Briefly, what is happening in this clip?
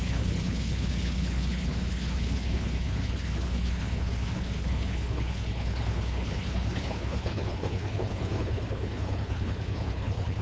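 Narrow-gauge wooden passenger cars rolling past close by, with a steady low rumble and rhythmic wheel clatter on the rails.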